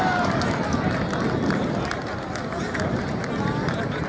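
Scattered calls and shouts from footballers and onlookers on the pitch, over steady background noise.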